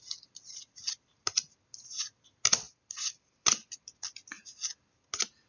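Trading card packs and cards being handled: a quick run of short papery scratches and rustles, with a few sharp clicks.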